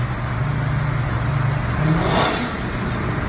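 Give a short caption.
Dodge Hellcat's supercharged V8 heard from inside the cabin, a steady low drone at highway cruising speed that grows slowly louder.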